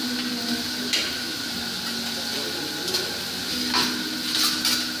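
Diced meat and vegetables sizzling on a teppanyaki steel griddle, with a metal spatula and fork clicking and scraping against the plate a few times, the sharpest about a second in and several around four to five seconds in.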